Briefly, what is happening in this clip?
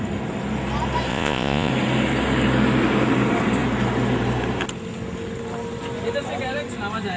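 A vehicle engine running steadily under a background murmur of people's voices.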